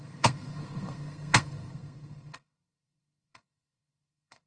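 Clock ticking, about one tick a second, over a low hum. The hum cuts out about two and a half seconds in, and the ticks that follow are fainter.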